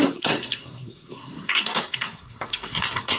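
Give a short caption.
Metal utensils and cookware clinking, knocking and scraping against a pan of frying oil.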